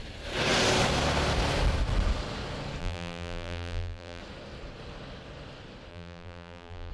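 Garbage truck driving off: engine and tyre noise that starts suddenly after silence, is loudest a second or two in, then fades as the truck moves away, with a step down about four seconds in.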